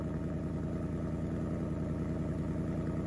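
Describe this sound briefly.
Ford Mustang GT's 5.0-litre V8 idling through its stock quad-tip exhaust, still cold.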